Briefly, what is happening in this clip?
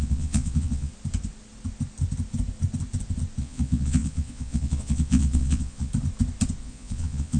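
Typing on a computer keyboard.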